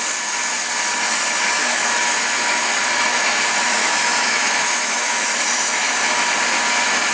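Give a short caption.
Bridgeport vertical milling machine running.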